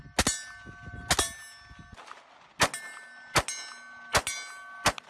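Seven single gunshots at an uneven pace, each hit followed by a metallic ring from a struck steel target that hangs on at a few steady pitches between shots.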